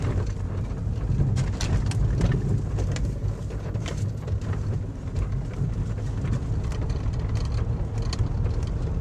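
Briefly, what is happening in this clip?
A car driving along a rough gravel road, heard from inside the cabin: the engine hums low while the tyres crunch over the gravel with frequent small clicks and knocks.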